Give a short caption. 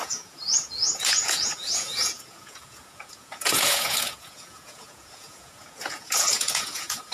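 Leafy tamarind branches rustling and shaking in irregular bursts as someone climbs through the tree.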